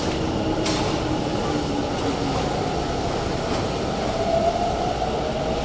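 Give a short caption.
Subway train pulling out of an underground station and accelerating. Its traction motors whine in rising pitch over the running rumble of wheels on rail.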